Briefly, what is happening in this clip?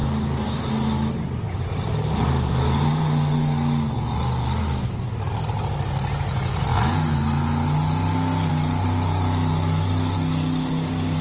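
Monster truck engine running and revving as the truck drives across the dirt arena.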